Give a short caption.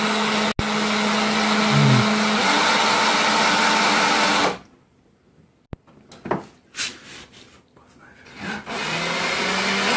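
Interskol cordless drill drilling a small hole through a car's fender for a rivet. A few short trigger blips.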